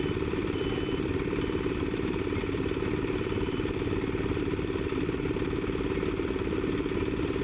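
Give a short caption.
Engine of a Bomag tandem combination roller running steadily.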